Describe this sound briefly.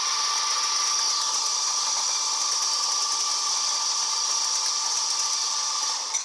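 Electric coffee grinder motor running steadily with a high whine while grinding coffee beans.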